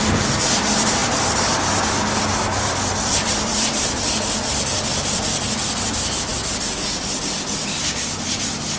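A scouring pad scrubbing the lathe's metal bed in rapid back-and-forth strokes, several a second, a steady rasping rub: surface rust being scoured off.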